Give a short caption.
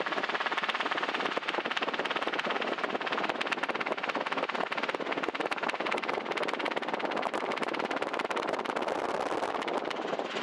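Loud, steady helicopter engine and rotor noise heard inside the cabin of a small Robinson helicopter in cruise flight.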